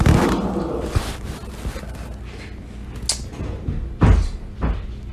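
A man sighing softly, then a sharp click and two dull thumps as the camera is handled.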